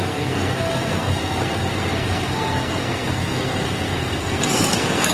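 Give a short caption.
Steady factory machinery noise.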